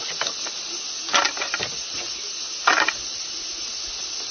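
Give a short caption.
Insects drone steadily outdoors, broken by a dozen or so scattered sharp knocks.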